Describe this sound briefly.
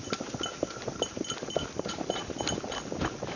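A horse walking along an overgrown trail: a steady patter of footfalls, tack knocks and brushing through plants, with a light metallic jingling throughout.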